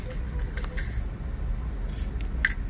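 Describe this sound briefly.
Mustard seeds sizzling in hot oil in a frying pan, with a steady low hiss and scattered small pops and crackles as the seeds begin to splutter.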